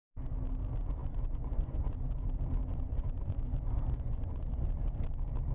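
Car driving, heard from inside the cabin on a dashcam: a loud, steady rumble of engine and road noise that cuts in suddenly about a third of a second in.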